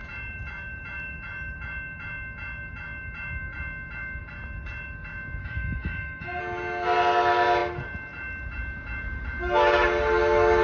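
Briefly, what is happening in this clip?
Railroad crossing bell ringing steadily.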